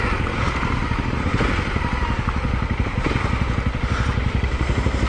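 Honda CRF250L's single-cylinder engine running at low revs, a steady fast pulsing, as the dirt bike slows and comes to a stop on a gravel road.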